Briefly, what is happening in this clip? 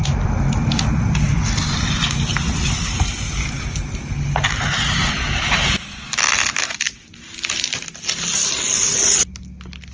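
Clear protective plastic film being peeled off a PC case's clear panel: a crackling, tearing peel in several stretches with short pauses, the loose film crinkling in the hand.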